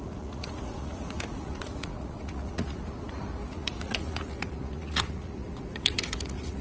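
Steady low hum of a pouch filling machine, with scattered sharp clicks and crinkles as filled plastic spout pouches are gripped and pulled from the machine.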